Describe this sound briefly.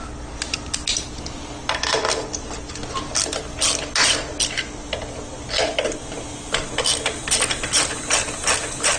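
Socket ratchet clicking in quick runs as the carburetor's mounting bolts are undone on a Briggs & Stratton riding-mower engine, with scattered clinks of tools, over a steady low hum.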